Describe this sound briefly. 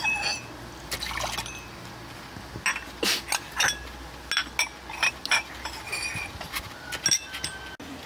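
Tableware clinking again and again in sharp, irregular knocks, each with a short ring, along with liquid being poured.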